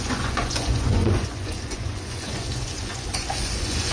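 Chopped garlic and vegetables sizzling in oil in a small saucepan, with a utensil clicking and scraping against the pan as they are stirred; one louder knock about a second in.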